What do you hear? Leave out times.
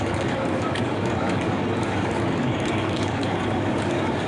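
A steady, even hiss, with scattered faint clicks and crinkles as a chocolate wrapper is handled.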